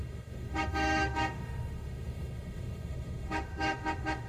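Car horn honked in short bursts: a quick cluster of three or four toots about a second in, then a rapid string of short taps near the end. A low steady rumble runs underneath.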